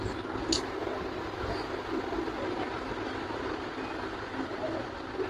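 A person chewing a mouthful of rice with the lips closed, with a sharp mouth smack about half a second in, over a steady low rumbling background noise.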